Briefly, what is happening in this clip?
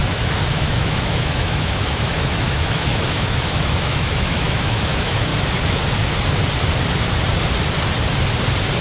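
Waterfall swollen with heavy rain: a loud, steady rush of falling and churning water.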